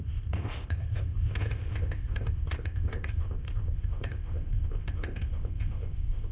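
Vertical milling machine table being traversed along its axis, with many irregular light metallic clicks and ticks over a steady low hum.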